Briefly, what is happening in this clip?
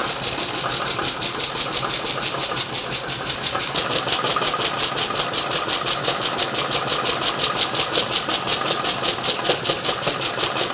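Small single-cylinder model steam engine running on live steam at a steady speed, giving a rapid, even chuff-chuff rhythm. Steam hisses out around the poorly sealed joint between the unmachined frame and the cylinder and from the bottom of the cylinder.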